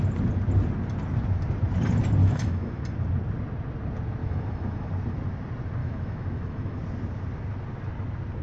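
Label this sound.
diesel engine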